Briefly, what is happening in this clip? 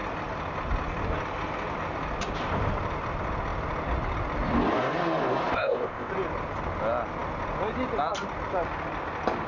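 Truck engines and fuel-pumping machinery running steadily during refuelling.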